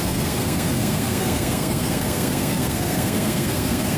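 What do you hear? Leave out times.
A river in flood, its muddy water churning through rapids and spilling across a causeway, making a loud, steady rushing noise that does not let up.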